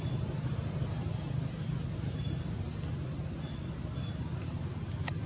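Steady outdoor background noise: a low rumble with a thin, steady high-pitched drone over it, a few faint short chirps, and one sharp click about five seconds in.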